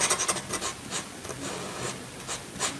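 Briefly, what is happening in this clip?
Marker tip scratching back and forth on paper while black areas of a drawing are filled in, in runs of quick strokes with pauses between.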